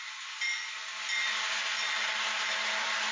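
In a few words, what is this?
freight train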